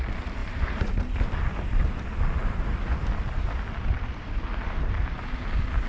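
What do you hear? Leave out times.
Mountain bike rolling fast down a dry dirt and gravel singletrack: wind buffeting the microphone over a steady crunch and patter of knobby tyres on loose dirt, with irregular small rattles and knocks as the bike goes over bumps and rocks.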